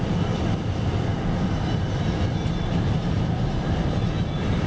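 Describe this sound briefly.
Steady rumble of a car driving at highway speed, heard from inside the car: road and wind noise, loud and unchanging.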